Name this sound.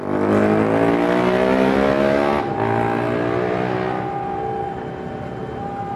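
locomotive engine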